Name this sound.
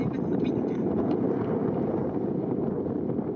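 ambient noise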